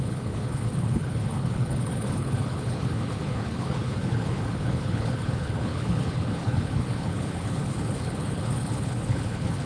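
Open freight wagons of a long freight train rolling past, a steady low rumble of wheels on the track with no distinct rail-joint clicks.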